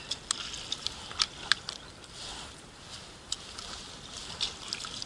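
Boots crunching on snow-covered lake ice: irregular sharp crunches and clicks.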